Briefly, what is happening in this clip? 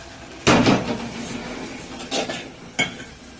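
A metal spoon knocking against a metal cooking pot while stirring a tomato and onion paste.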